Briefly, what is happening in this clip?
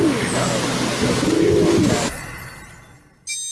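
Feral pigeons cooing.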